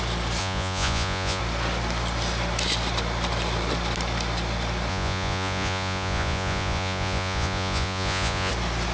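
Steady low background hum with a few faint, light clicks scattered through it.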